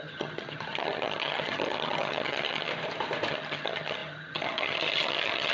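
Wire whisk beating eggs and sugar in a plastic measuring jug: a fast, continuous clatter of the whisk's wires ticking against the jug, a little louder near the end.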